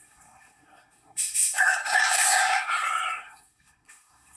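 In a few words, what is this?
rooster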